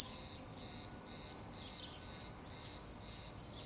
Morning sounds on the road to Goynuk Canyon.
Recorded with Zoom H2n